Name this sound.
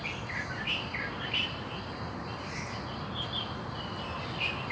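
bird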